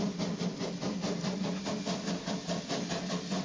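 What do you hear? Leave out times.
Hammond Lumber Co 2-8-2T No. 17 steam locomotive standing, hissing steam steadily over a low steady hum.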